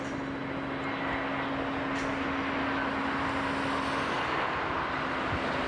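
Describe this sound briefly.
Twin-engine Airbus A320-family airliner landing and rolling out.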